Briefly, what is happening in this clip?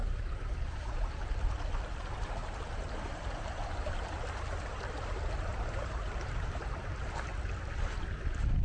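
Small shallow stream trickling and babbling steadily over sand and stones.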